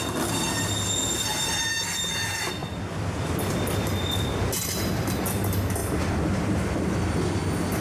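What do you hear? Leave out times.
Double-stack container cars of a freight train rolling past: a steady rumble of steel wheels on rail with clicks over the joints.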